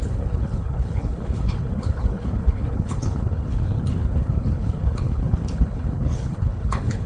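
A Jindo-mix dog chewing and licking a small treat, heard as faint irregular wet clicks over a steady low rumble.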